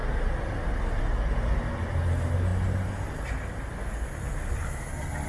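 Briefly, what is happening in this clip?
Bi-articulated city buses running through a bus terminal.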